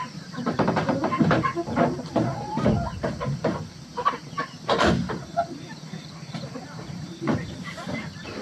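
Chickens clucking, with scattered light knocks on wood and one sharp knock about four and a half seconds in.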